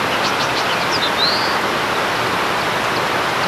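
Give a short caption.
A steady rushing background noise.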